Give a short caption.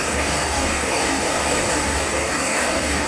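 Truck-mounted borewell drilling rig running, its engine and air compressor making a steady drone with a thin steady whine.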